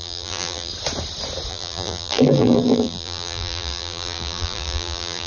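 Insects chirring steadily at a high pitch, with a few faint clicks and one sudden knock and rustle about two seconds in.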